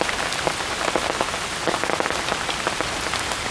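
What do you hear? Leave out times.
Steady rain: an even hiss with many sharp, separate drop hits throughout.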